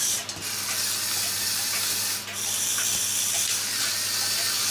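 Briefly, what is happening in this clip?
Lego Power Functions medium motor and Technic gear train whirring steadily as the chassis drives and reverses, with a few brief dips where it slows or stops.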